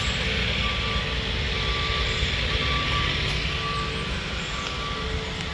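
Outdoor background noise, a steady low rumble and hiss, with a faint beep near the middle of the range that comes and goes intermittently.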